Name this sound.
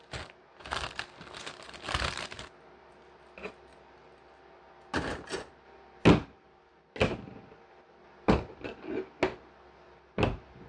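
hobby tools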